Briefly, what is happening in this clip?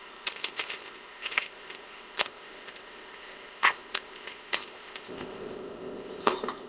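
Crinkling of an anti-static plastic bag and small clicks of parts being handled on a workbench mat.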